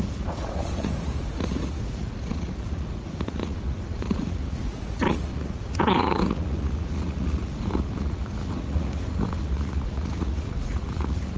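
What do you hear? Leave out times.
Long-haired calico cat purring faintly and steadily while being scratched under the chin.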